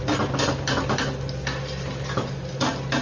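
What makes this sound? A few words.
frying food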